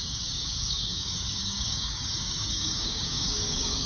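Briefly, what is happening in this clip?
Steady high-pitched chorus of insects in the garden, with a low rumble underneath.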